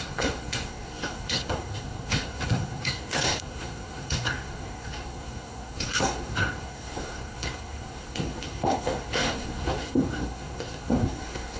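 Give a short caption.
Ratchet and socket breaking loose and backing out the 13 mm gear-carrier bolts on an Audi 016 transmission case: irregular metallic clicks and clinks, with a few louder clacks spread through.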